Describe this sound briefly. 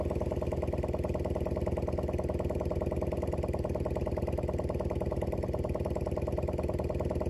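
Small boat engine running close by at a steady speed, with a fast, even beat, as it powers the hauling up of a bag net's cod-end.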